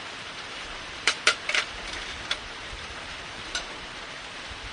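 Light rain falling steadily, with a few sharp clicks, most of them clustered about one and a half seconds in.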